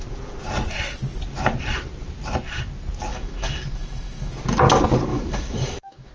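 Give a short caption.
Kitchen knife cutting a peeled kiwi on a wooden cutting board: a run of soft cuts and taps against the wood.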